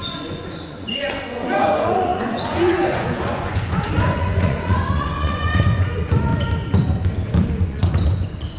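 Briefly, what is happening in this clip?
Basketball being dribbled on an indoor court during play, its bounces mixed with players and coaches shouting, all echoing in a large sports hall.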